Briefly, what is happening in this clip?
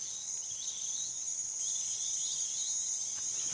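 Crickets and other insects trilling in a steady chorus.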